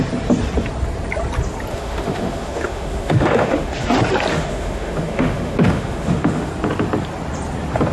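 Bamboo raft on a river: water sloshing with scattered wooden knocks and a couple of swishes, the sharpest knock about five and a half seconds in.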